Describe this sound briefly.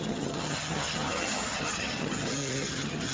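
Two-stroke enduro dirt bike engines revving hard, their pitch rising and falling over and over with throttle and gear changes.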